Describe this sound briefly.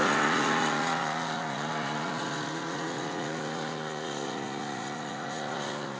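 Powered paraglider's engine and propeller droning overhead, a steady buzz whose pitch bends briefly as it passes.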